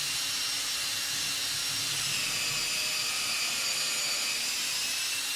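Electric drill running with a steady high whine as it bores a pilot hole up through the ceiling into a wooden rafter for a lag bolt. Its pitch drops slightly about one and a half seconds in, and it stops abruptly near the end.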